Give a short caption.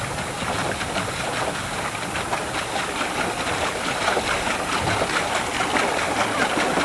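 Steady splashing and lapping of choppy lake water, with a few low rumbles of wind on the camcorder microphone.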